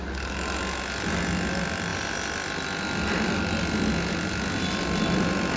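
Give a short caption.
Battery-powered mini DC motor of a homemade plastic-bottle fan running steadily, spinning a small plastic propeller with a constant whir.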